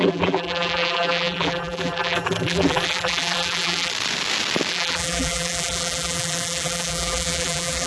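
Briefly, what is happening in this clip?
Fireworks going off.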